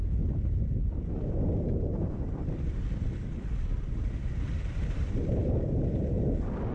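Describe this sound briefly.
Wind buffeting a helmet-mounted GoPro's microphone, a loud low rumble that rises and falls, while skiing slowly over snow.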